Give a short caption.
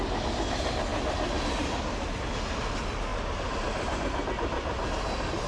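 Norfolk Southern trash train's high-sided gondola cars rolling past close by: a steady, loud rumble of steel wheels on the rails.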